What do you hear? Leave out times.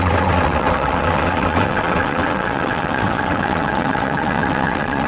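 Diesel engine of a rear-engined double-decker bus running steadily as the bus pulls away across a grass field, with a low, even drone.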